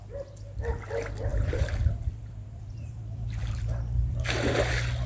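Small wavelets lapping and splashing gently at the shoreline, growing fuller about four and a half seconds in, over a steady low rumble.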